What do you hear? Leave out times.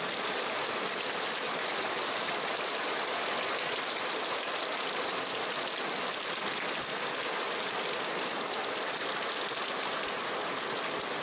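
Heavy downpour falling steadily, a loud even hiss of rain.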